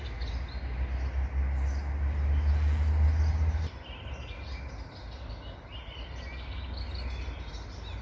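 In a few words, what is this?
birds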